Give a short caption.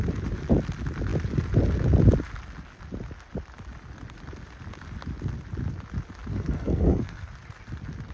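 Wind buffeting the microphone in low, uneven rumbles.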